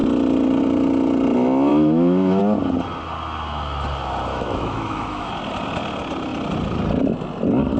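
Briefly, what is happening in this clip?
KTM 150 XC-W's single-cylinder two-stroke engine revving in short bursts as the throttle is opened and shut over and over.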